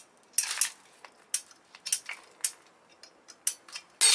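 Light metallic clicks and clinks of a loaded chain and hooks as the pull on a 3D-printed PLA layer-adhesion test specimen builds up, then near the end a loud snap as the specimen breaks at about 84 kg, with the chain and hooks clattering and ringing.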